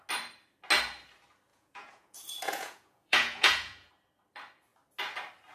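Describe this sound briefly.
Glass jars and clear plastic cups clinking and knocking on a tabletop as small pieces are tipped and dropped into them.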